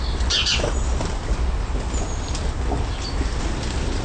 House sparrows, Gore Lane Cottages, Barwick, Herts, UK - House Sparrows
A recording of the flock of house sparrows that congregate in a large honeysuckle that sprawls over a brick shed at the rear of the cottages. A tawny owls calls, the geese occasionally honk at the top of the garden and the blue and great tits squabble on the feeders
East of England, England, United Kingdom, 27 December 2019